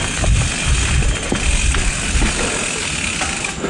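Mountain bike coasting down a dirt forest trail: the rear freehub's pawls buzz steadily. Low thumps and a few sharp rattles come as the tyres roll over bumps, mostly in the first half.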